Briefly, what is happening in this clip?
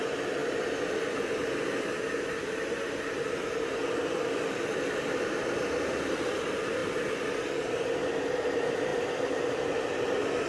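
Hair dryer running steadily, blowing on a freshly bathed dog's wet fur: a constant rushing noise with a steady hum underneath.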